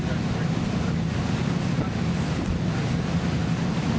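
Wind buffeting the microphone on the deck of a cruise boat, over the boat's steady low engine drone and the rush of water.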